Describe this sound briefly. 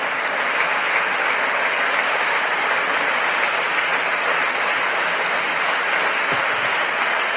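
Long, steady applause from many deputies clapping on the benches of a parliament chamber.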